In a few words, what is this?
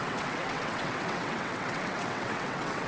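applause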